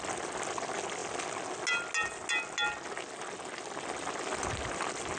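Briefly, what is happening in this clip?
Fish stewing in sauce in a pot, simmering with a steady hiss.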